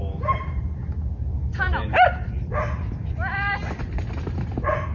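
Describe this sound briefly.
Dog barking and yipping repeatedly in short, high calls while it runs an agility course.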